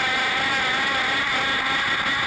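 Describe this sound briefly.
Small two-stroke gas engine of a radio-controlled F1 outboard racing boat running at high revs, its pitch wavering up and down as the throttle and load change.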